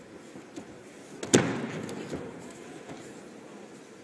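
A single sharp smack about one and a half seconds in, echoing briefly in a large hall, over a low steady murmur of arena ambience, with a couple of fainter knocks around it.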